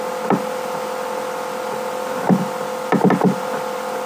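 Computer mouse clicking through folders: one click about half a second in, another at about two and a half seconds, a quick run of three just after three seconds, and one near the end. A steady faint electrical hum runs underneath.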